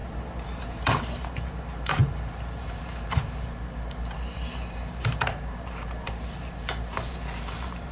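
Small cardboard box being handled and opened by hand: scattered taps, clicks and scrapes of fingers on card as the end flap is picked at and pulled open. The sharpest clicks come about half a second in and around one and a half seconds in.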